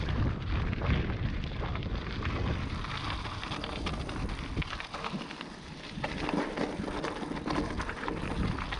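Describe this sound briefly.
Wind buffeting the microphone on a fast mountain-bike descent, mixed with the rattle and crunch of the bike over rocks and gravel.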